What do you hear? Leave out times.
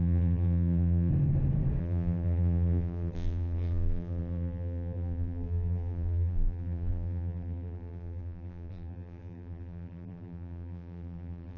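Mercedes-Benz O530 Citaro Facelift city bus diesel engine running under load.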